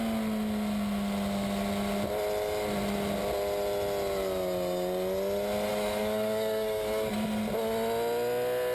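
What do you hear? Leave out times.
Sport motorcycle engine at high revs on a track lap, its pitch climbing under acceleration and sinking as the bike slows for corners, with a few brief breaks and jumps in pitch at gear changes.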